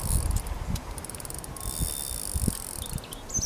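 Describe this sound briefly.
Fixed-spool fishing reel being wound, a fast mechanical ticking that comes in three spells, over low wind rumble on the microphone.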